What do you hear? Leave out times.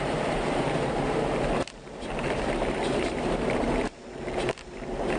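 A vehicle driving on a rough gravel mountain road: steady engine and road noise mixed with a dense rush of wind on the microphone.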